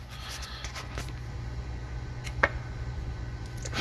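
Handling noise from the phone being moved and gripped, over a steady low hum, with a few faint clicks and one sharper click about two and a half seconds in; the handling rubs louder near the end.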